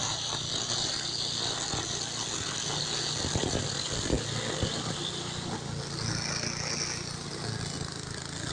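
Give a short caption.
Cub Cadet wheeled string trimmer's Kohler four-stroke petrol engine running steadily under load as it cuts through tall grass and weeds.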